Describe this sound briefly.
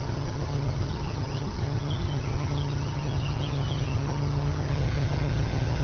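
Narrowboat's inboard diesel engine running steadily at cruising speed.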